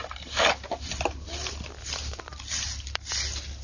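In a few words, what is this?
trowel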